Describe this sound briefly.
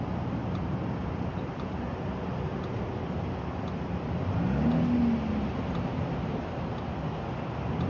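Volvo V90 T6's turbocharged and supercharged 2.0-litre four-cylinder engine idling at the exhaust.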